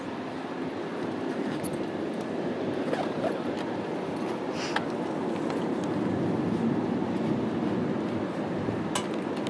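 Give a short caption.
Twin turboprop engines of a Beechcraft King Air 300-series (RAF Shadow) running as it taxis: a steady rumbling drone with a few faint clicks.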